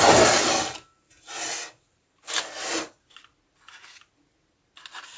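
A small blade slicing through bread dough and scraping the baking paper beneath as the loaf is scored: three short strokes, the first the loudest.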